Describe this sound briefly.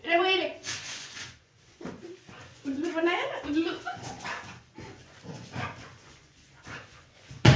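A large dog playing rough with a ball on a hard floor: a few short whines and barks, and four dull thumps spread through the play.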